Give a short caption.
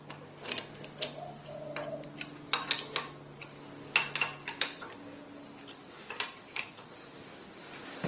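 Steel hex key clicking and clinking in the socket-head cap screws as aluminium soft jaws are bolted onto a Kurt machine vise: irregular light metal taps and ratchety clicks.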